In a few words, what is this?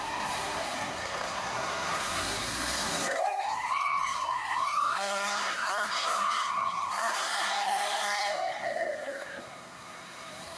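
fire truck siren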